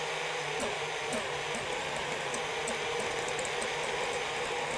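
FPV quadcopter's brushless motors whirring steadily at idle, heard close through its onboard camera, with light ticks every half second or so.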